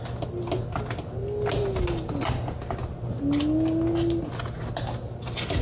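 Plastic dash trim around the instrument cluster being handled and pried loose: scattered light clicks and taps, with two faint squeaks of plastic rubbing in the first half.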